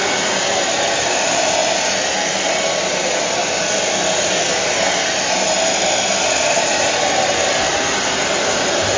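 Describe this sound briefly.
Hair dryer running steadily: an even, unbroken rush of fan and airflow noise with no change in speed.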